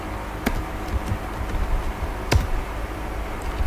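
Computer keyboard keystrokes: two clicks, a lighter one about half a second in and a sharper one about two and a half seconds in, over a low steady hum.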